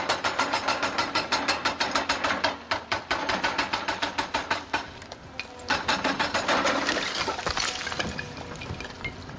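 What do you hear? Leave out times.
HIDROMEK crawler excavator working rock.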